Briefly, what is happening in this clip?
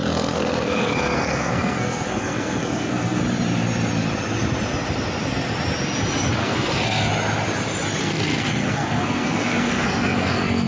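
Highway traffic passing close by.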